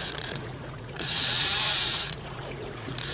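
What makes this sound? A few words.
fishing reel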